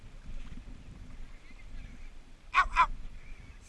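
A low, uneven rumble, like wind on the microphone, runs throughout. About three seconds in, a man cries out twice in pain, "ow, ow", as the hooked bird he is handling hurts him.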